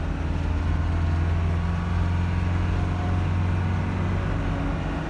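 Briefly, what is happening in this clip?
Land Rover Defender 110 driving on the road, heard from inside its cabin: a steady low engine drone with road noise.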